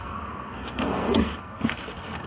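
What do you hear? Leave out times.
Travel-trailer kitchen cabinet drawers, wood-sided, being pulled open, handled and pushed shut.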